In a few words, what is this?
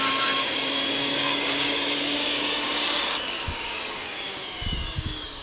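rotary tool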